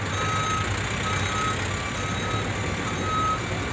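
Vehicle reversing alarm beeping about once a second on a single high tone, over a steady low engine hum.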